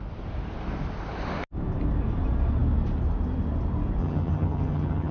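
Waves washing onto the beach with wind buffeting the microphone, cut off sharply about one and a half seconds in. A steady low rumble of a duller background follows.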